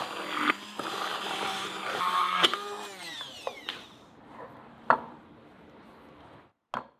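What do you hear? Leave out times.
Immersion blender running in a glass jar, whipping egg and oil into thick homemade mayonnaise.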